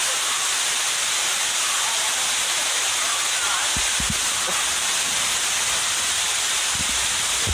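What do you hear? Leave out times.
Waterfall and rocky cascade rushing steadily, an even hiss that does not change, with faint distant voices.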